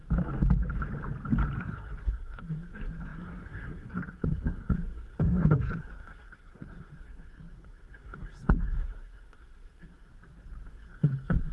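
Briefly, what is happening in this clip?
Canoe being paddled down a fast, flood-swollen creek.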